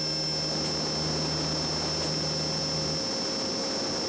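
Align T-Rex 600 RC helicopter in flight: steady rotor and motor noise with a constant high-pitched whine. A low hum within it stops about three seconds in.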